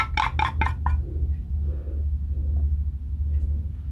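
A wooden craft stick scraping leftover paint out of a paint cup in quick strokes, about five a second, which stop about a second in. A faint low hum runs underneath.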